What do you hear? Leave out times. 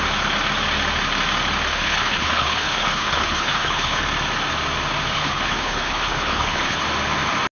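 Steady machinery drone in a vehicle assembly plant, with low humming tones under a dense noise.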